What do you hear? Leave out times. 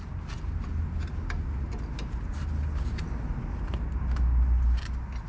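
Metal brake parts and hand tools clinking and knocking while a car's front brake caliper and pads are worked on, over a low steady hum.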